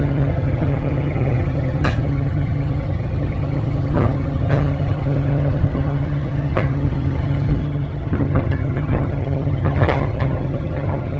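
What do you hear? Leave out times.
Kato crawler excavator's diesel engine running steadily under work.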